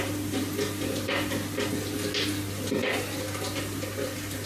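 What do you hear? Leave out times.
Hand screwdriver turning a wood screw through a wooden board into a wooden chess pawn: irregular small clicks and creaks.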